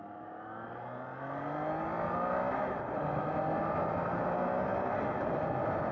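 Triumph Trident 660's inline-three engine accelerating hard, its pitch rising through the revs, with a brief break about two and a half seconds in as it changes up a gear. Wind noise grows with the speed.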